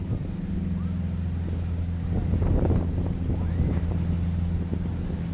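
Strong wind buffeting the microphone over rough surf, with a low steady drone of boat engines underneath; the rumble swells about two and a half seconds in.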